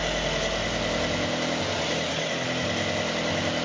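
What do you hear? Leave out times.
Diesel engine of a Linde H35 D forklift running steadily.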